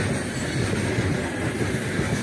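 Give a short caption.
Open-top gondola wagons of a heavy freight train rolling past close by: a loud, steady rumble of wheels on the rails with continuous clatter over the rail joints.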